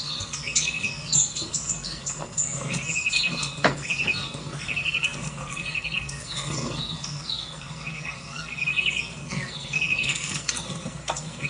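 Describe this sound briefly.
Small songbirds chirping and calling over and over from a bird video played on a television: quick falling chirps and short repeated trills, with a low steady hum underneath.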